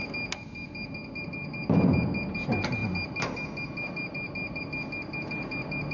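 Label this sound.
alarm buzzer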